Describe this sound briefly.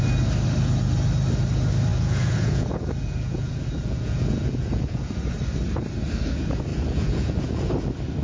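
A freight train's boxcars roll steadily past at close range, with wheel-on-rail rumble and clatter.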